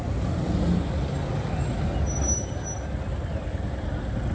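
Steady low rumble of street traffic and vehicle engines.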